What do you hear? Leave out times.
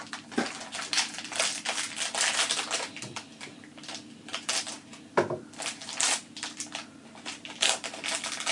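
Small blind-box toy packaging being opened and handled by hand: crinkling and tearing of the wrapper, with scattered sharp clicks and taps.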